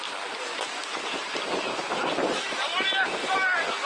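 Distant shouts and calls from players across a rugby league pitch, heard over wind on the microphone, with a sharp knock about a second in.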